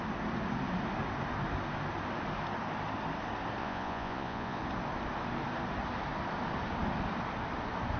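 Buses running along a concrete guided busway: a steady engine drone with road noise.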